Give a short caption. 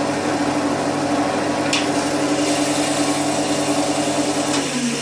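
Wood lathe running with a balanced green aspen blank, a steady hum from the machine while its thin 1.6 mm sheet-metal legs vibrate; the stand has lost its rigidity since an earlier heavy, unbalanced turning.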